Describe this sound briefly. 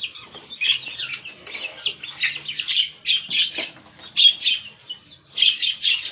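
Young Aseel game-fowl chicks peeping and chirping with many short high calls, over wing flapping and scuffling as one is caught and lifted out of a crate.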